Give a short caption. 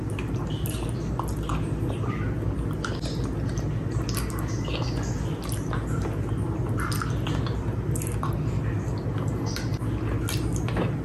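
Close-miked chewing of a mouthful of rice and curry: wet mouth sounds with scattered short clicks over a steady low hum.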